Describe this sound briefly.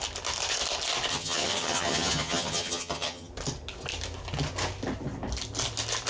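Trading card packs being opened and handled by hand: wrappers crinkling and tearing, and cards and packaging rustling and clicking in quick, irregular bursts.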